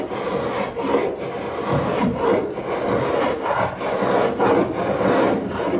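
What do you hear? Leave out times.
A Spokescraper's blade scraping English ash with the grain, in repeated short strokes that lift fine curled shavings.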